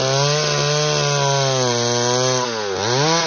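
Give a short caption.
Two-stroke chainsaw run at full throttle while cutting wood, in three long cuts.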